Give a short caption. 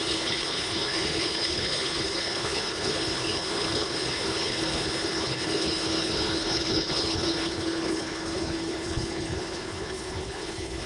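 Countertop blender motor running steadily at high speed, blending a coconut and fresh-milk smoothie.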